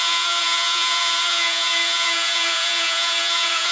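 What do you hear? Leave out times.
Flexible-shaft rotary carving tool running at a steady high speed, a constant whine over a gritty hiss as the burr grinds away cedar.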